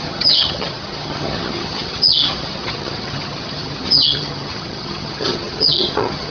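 A bird calling: a short, high chirp falling in pitch, repeated four times about two seconds apart over a faint steady background hiss.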